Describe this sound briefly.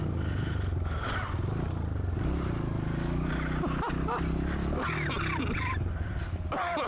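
Honda CRF125F's single-cylinder four-stroke engine running under the rider, its pitch rising and falling with the throttle.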